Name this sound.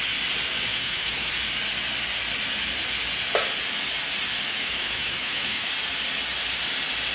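hiss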